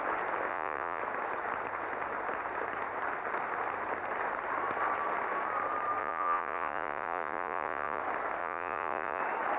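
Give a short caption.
Audience applauding steadily, with a few whistles heard over the clapping.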